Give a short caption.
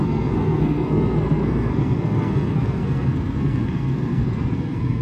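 Heavy diesel trucks running close by, with engine tones that step up and down in pitch several times over continuous road and engine noise.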